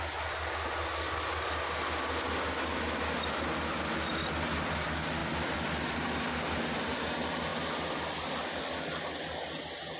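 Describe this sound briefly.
Daedong DSC62 rice combine harvester running as it cuts through the standing crop: a steady low engine hum under a rushing mechanical noise.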